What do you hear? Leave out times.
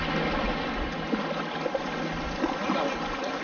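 Lake water lapping gently, a steady soft wash with no strong single sounds.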